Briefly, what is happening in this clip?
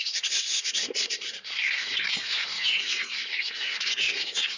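A flock of budgerigars chattering: many fast, overlapping chirps and warbles.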